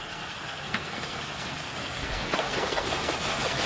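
Steam locomotive working a train of coaches toward the listener. Its rhythmic exhaust chuffs and the rail noise grow steadily louder as it approaches.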